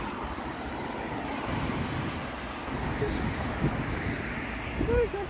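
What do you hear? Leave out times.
Road traffic going past.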